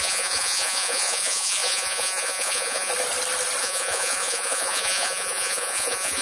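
Water running from a bathroom mixer tap into a sink basin, a steady splashing hiss, with a faint steady tone underneath.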